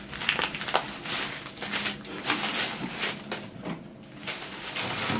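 A plastic bag of frozen food crinkling and rustling as it is handled, in irregular bursts.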